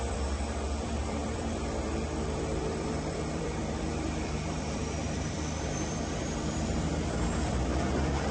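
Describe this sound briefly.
The twin Pratt & Whitney PT6A turboprop engines and propellers of a DHC-6-300 Twin Otter seaplane running, heard from inside the cockpit: a steady, loud drone with a high whine that slowly rises and falls in pitch.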